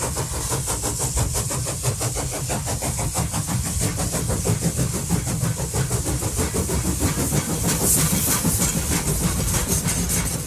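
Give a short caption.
Vintage tram running along its track.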